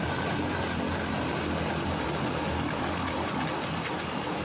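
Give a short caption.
Power drill turning a 2-inch hole saw as it cuts through the hard, dried shell of a bule gourd: steady motor hum with the rasp of the saw teeth.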